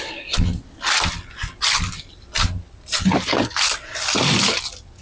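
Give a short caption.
Dry fallen leaves crunching and rustling in short, irregular crackles as a person moves through and around them.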